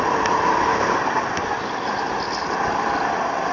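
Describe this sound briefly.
Go-kart engine heard onboard from the kart while lapping, its pitch repeatedly rising under acceleration and falling off as the driver lifts for corners.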